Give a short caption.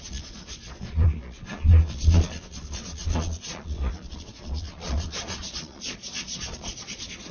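Small brush rubbing charcoal into drawing paper in quick, short scraping strokes.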